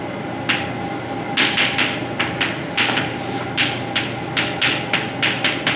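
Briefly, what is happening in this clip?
Chalk being written on a blackboard.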